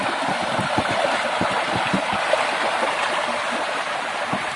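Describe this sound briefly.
Small woodland stream running over stones: a steady babbling rush with little gurgles.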